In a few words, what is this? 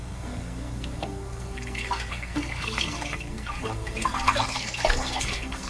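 water splashing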